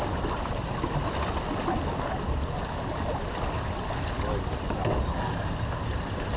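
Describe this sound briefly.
Wind buffeting the microphone and water rushing past the hull of a sailboat under way, a steady rumble.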